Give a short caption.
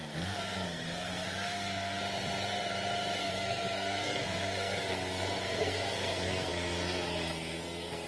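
Diesel engine of an LKT Turbo forestry skidder running while its front blade pushes earth and stones. The engine note dips and recovers several times.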